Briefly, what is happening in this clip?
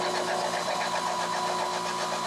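CNC milling machine's end mill cutting aluminium plate: a steady spindle and cutting whine over a rapid, even chatter of the cutter.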